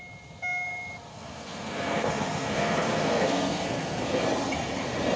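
Container freight train, hauled by an electric locomotive, rolling over a level crossing close by: the rumble and clatter of wheels on rail swell after the first two seconds and stay loud as the flat wagons pass. In the first second a steady single-note warning signal sounds twice.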